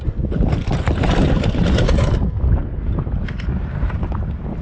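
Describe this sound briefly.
Wind buffeting the microphone of a chest-mounted action camera as a mountain bike rolls down concrete steps and across asphalt, with scattered clicks and rattles from the bike.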